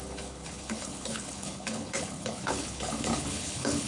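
Onion rings frying in butter in a non-stick wok, sizzling softly as a spatula stirs and turns them, with several sharp taps of the spatula against the pan, the loudest near the end. The onions are being sautéed until transparent.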